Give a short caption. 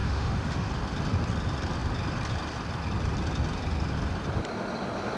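Heavy work vehicles running: a paving-fabric tractor and an asphalt distributor truck.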